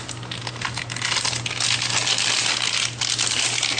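Plastic accessory packaging crinkling and rustling as it is handled and opened, in quick irregular crackles that grow busier after about a second.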